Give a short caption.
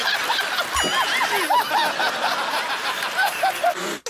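People laughing hard.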